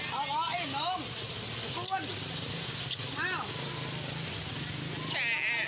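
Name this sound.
vehicle engine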